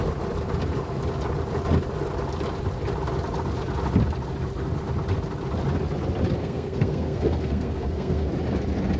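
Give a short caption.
Soft-cloth automatic car wash heard from inside the car: cloth strips and water sweep and pound over the body and glass.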